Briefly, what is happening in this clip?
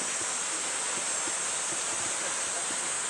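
Steady high buzzing of a summer cicada chorus over an unbroken rushing hiss.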